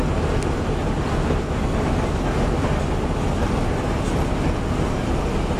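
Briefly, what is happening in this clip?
Steady engine drone and road noise of a coach, heard from inside its cabin while it drives along a highway.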